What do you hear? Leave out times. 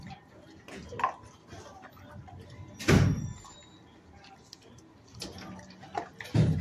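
Dog barking in a shelter kennel room: a few single barks.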